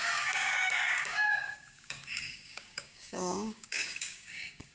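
Fork whisking batter in a ceramic bowl, its tines clicking and tapping against the bowl over and over. A loud cry lasting about a second and a half sounds over it near the start, and a short voice-like sound follows a little after three seconds.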